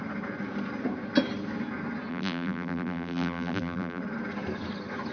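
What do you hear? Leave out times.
Amusement ride car running along its elevated rail track with a steady mechanical hum.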